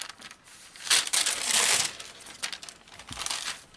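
Greaseproof paper and a freshly ironed, fused Angelina fibre sheet crinkling as they are lifted and handled. A run of rustles, loudest between about one and two seconds in.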